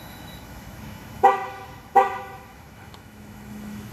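2012 GMC Yukon XL's horn chirping twice, two short honks about 0.7 s apart. This is the truck confirming that the last tire pressure sensor, the left rear, has been learned and that the TPMS relearn is complete.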